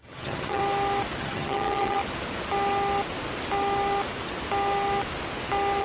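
Telephone busy signal, a short flat beep repeating about once a second, six times, over steady rain: the line called is engaged.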